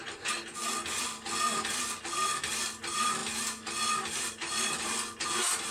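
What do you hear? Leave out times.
Power hacksaw cutting through thick steel rebar, its blade rasping back and forth in a steady rhythm of strokes with cutting oil on the cut.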